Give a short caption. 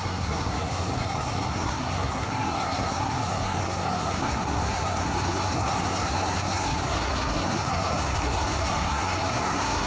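The diesel engine of a 2008 International 7400 tandem-axle grapple truck idling steadily.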